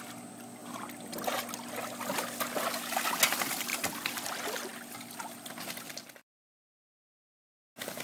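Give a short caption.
Water splashing and streaming off a large dog as it swims to the pool steps and climbs out.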